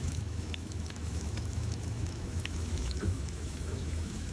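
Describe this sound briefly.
Hot oil sizzling and spitting on a stone griddle as a skewer of garlic cloves fries in it, with frequent sharp crackles and pops.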